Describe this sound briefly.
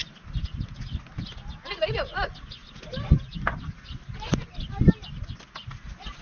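Outdoor farmyard sounds: scattered knocks and footsteps over low rumbles.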